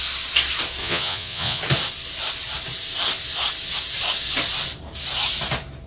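Airbrush spraying paint in a steady hiss as strokes are drawn. It breaks off about four and a half seconds in, sprays again for a moment, then stops about five and a half seconds in as the trigger is released.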